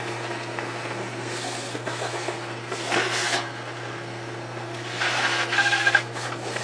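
Electric harmonic-drive joint motors in a humanoid robot's arm, whirring as the arm moves through its upper joints. The motors whine louder about three seconds in and again for about a second near the end, over a steady low hum.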